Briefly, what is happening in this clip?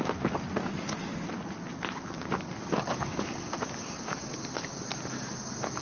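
Footsteps of someone walking along a woodland dirt path.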